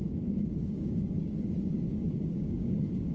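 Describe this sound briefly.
Steady low rumble inside a jet airliner's cabin as it rolls along the ground, the engines running and the wheels on the pavement, at an even level throughout.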